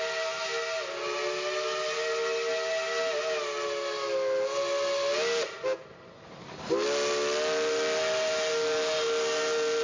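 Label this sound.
steam whistle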